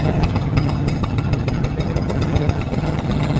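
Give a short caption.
Hydraulic breaker on an excavator hammering concrete in a fast, steady rattle, over diesel excavator engines running.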